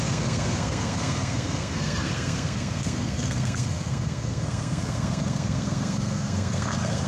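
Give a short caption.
Steady low hum of a motor vehicle engine over outdoor background noise, with a few faint clicks.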